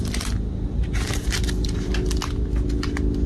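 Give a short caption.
Clear plastic comic-book sleeves crinkling as bagged comics are handled and lifted from a stack, in several spells of crackling.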